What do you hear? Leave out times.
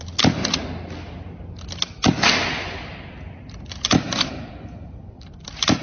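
Tokyo Marui MK23 fixed-slide (non-blowback) gas airsoft pistol with a suppressor fitted, fired in single shots.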